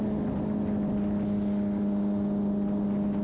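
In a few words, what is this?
motorcycle engine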